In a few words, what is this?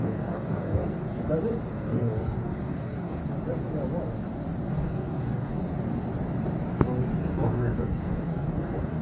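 insects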